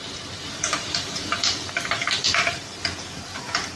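Mustard and cumin seeds crackling in hot oil for a tadka: faint, irregular sharp pops that start about a second in. The spluttering mustard seeds show the oil is hot enough for the cumin.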